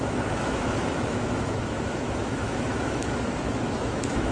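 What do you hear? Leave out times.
Typhoon wind rushing through palm trees and dense foliage.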